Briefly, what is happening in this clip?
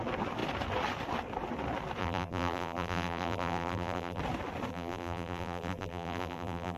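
Wind buffeting the microphone and road noise from a moving vehicle.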